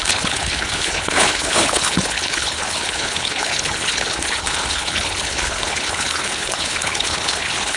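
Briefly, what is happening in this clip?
Whole turkey deep-frying in a large steel pot of hot oil: a dense sizzle with scattered sharp pops.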